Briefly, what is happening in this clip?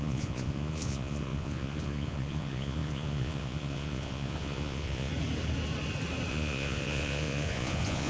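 A steady engine drone.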